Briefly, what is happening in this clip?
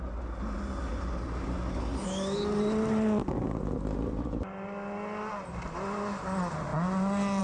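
Rally cars passing one after another, their engines revving hard and rising and falling in pitch through gear changes. The sound cuts abruptly from one car to the next several times.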